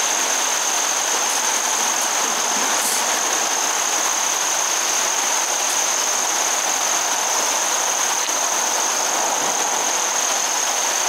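Crickets chirring in one steady, high-pitched drone, faint against a quiet woodland background. A couple of brief rustles come near the end.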